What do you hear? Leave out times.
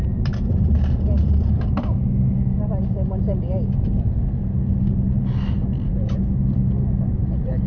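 Steady low rumble of a Shinkansen bullet train running, heard from inside the passenger car.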